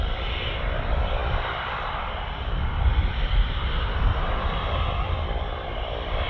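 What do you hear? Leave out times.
Cessna 208 Caravan's single Pratt & Whitney PT6A turboprop engine and propeller running steadily at taxi power as the aircraft taxis.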